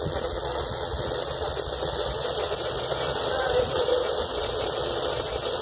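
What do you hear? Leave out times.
FM radio static from a TEF6686 receiver tuned to a weak signal: a steady, loud rush of hiss with only faint traces of programme audio underneath. The hiss dips briefly.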